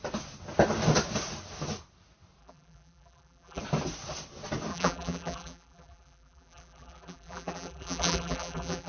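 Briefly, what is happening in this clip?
A dog and a rooster scuffling on a leather sofa.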